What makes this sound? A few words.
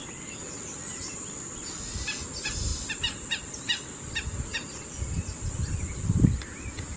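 bird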